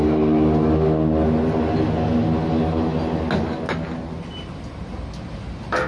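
Sharp metallic clinks and knocks of steel roof-frame bars being handled and struck against each other, a handful of separate hits, two close together near the end. A steady drone of several held tones fades out in the first half.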